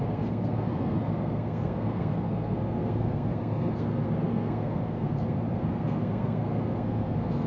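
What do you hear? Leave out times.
Scania P410 truck's diesel engine running steadily under way, with tyre and road noise; no gear changes or braking stand out.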